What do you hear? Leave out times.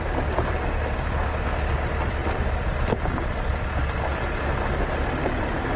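Pickup truck driving along a gravel track: a steady low rumble with a continuous crackle of tyres on loose gravel.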